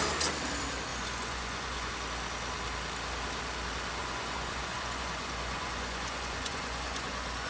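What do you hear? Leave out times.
Heavy diesel construction machinery running steadily.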